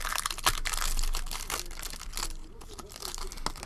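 Foil wrapper of a trading-card pack being torn open and crinkled by hand, with dense crackling for the first couple of seconds that then thins to a few scattered crinkles.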